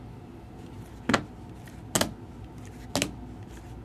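Hard plastic card holders clacking against each other as cased cards are flipped one at a time off a stack: four short sharp clicks, about one a second.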